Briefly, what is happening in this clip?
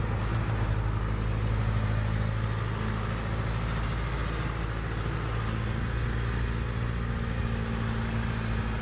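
1983 John Deere 510B loader backhoe's four-cylinder diesel engine running steadily.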